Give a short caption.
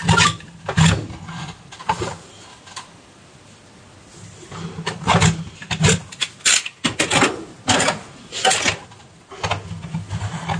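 Plastic case of an HP 0957-2231 printer power adapter being pried open with a flat screwdriver: irregular clicks, knocks and cracks of the plastic and the tool.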